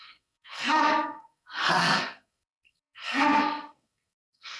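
Forceful voiced 'ha!' exhalations, three in all, with faint quick in-breaths between. This is a yogic breathing exercise: the breath is pushed out with a 'ha' as the body swings down into a standing forward fold.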